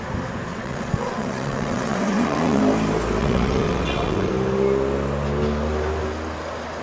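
Cars driving past one after another on a street, the engine note rising and then falling as each goes by. The sound is loudest between about two and a half and four and a half seconds in.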